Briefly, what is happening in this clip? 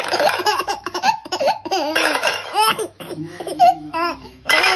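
A baby laughing hard, in about four bouts of breathy laughter broken by short high squeals.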